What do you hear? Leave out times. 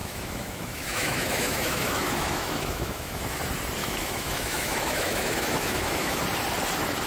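Ocean surf breaking on a sandy beach.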